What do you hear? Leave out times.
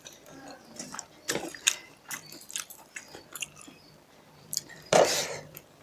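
Close-up eating sounds of rice and curry eaten by hand from steel plates.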